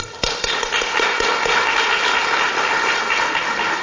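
Applause: sharp handclaps close to the microphone through the first second and a half or so, merging into steady clapping from an audience.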